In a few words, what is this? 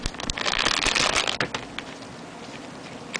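plastic bag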